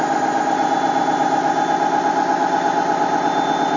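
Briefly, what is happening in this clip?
Hotpoint First Edition FEW12 washing machine drum spinning with a loud, steady rumbling noise from its badly worn, failing drum bearings.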